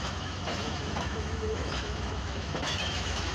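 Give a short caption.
Passenger train coasting in on arrival, heard from a coach window: a steady low rumble with scattered sharp clacks of the wheels over rail joints and yard points.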